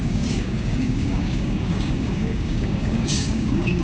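Steady low rumble of indoor shop ambience with faint background voices, and a brief rustle about three seconds in.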